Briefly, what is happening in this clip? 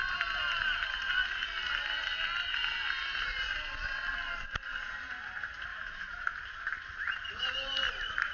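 A dense crowd of spectators cheering, shouting and clapping, many voices at once.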